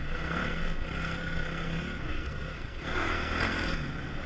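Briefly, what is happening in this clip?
Yamaha WR450F's single-cylinder four-stroke engine running as the bike is ridden along a dirt trail, the throttle rising and falling.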